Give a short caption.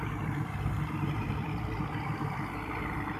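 Tractor diesel engines running steadily under load while driving straw choppers, with the dense rushing, clattering noise of straw being chopped and blown into trailers.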